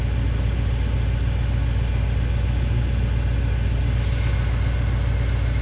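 BMW car engine idling steadily with the air-conditioning compressor switched on, a constant low hum.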